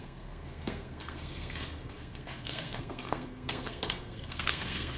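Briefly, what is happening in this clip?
A folded sheet of paper being unfolded and handled, rustling and crinkling in short bursts.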